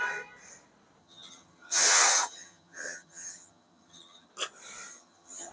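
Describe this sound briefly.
Hard, forceful breaths, short sharp exhales one after another, from a man straining through reps of a cable chest fly.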